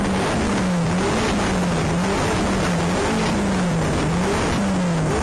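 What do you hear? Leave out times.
Banger racing car's engine heard from inside the car, running loud and revving hard, its pitch rising and falling over and over.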